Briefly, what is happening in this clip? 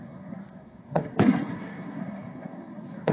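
Aerial fireworks shells bursting.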